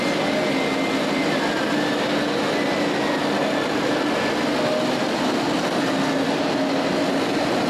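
Radio-controlled model excavator and screening plant running: a steady mechanical whine of small electric motors and hydraulic pumps, with held tones that step up and down in pitch as the machines work, over a steady hall murmur.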